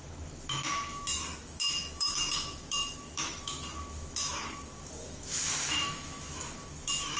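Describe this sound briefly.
Metal spoon clinking and scraping against a ceramic bowl while scooping food.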